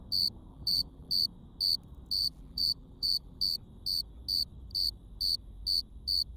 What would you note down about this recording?
Close to some crickets at Cerro Gordo in Leon, Guanajuato. Mexico. I made this recording on April 18th, 2019, at 9:19 p.m. I used a Tascam DR-05X with its built-in microphones and a Tascam WS-11 windshield. Original Recording: Type: Stereo, Cerca de algunos grillos en el Cerro Gordo en León, Guanajuato. México. Esta grabación la hice el 18 de abril 2019 a las 21:19 horas.